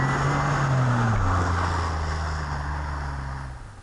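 Ford F-150 pickup's EcoBoost V6 revving as it drives off through snow: the engine pitch rises and falls once in the first second and a half, then holds and fades as the truck pulls away. A hiss of tyres in the snow runs with it.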